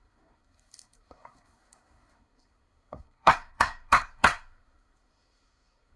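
Four sharp taps about a third of a second apart, a hard plastic card holder knocked against the desk, after a few faint plastic handling clicks.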